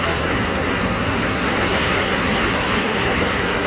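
Steady rush of water pouring down over a rock ledge in a small cascade.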